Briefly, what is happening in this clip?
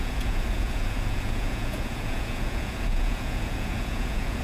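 Car driving slowly, heard from inside the cabin: a steady low rumble of engine and tyres with some road noise.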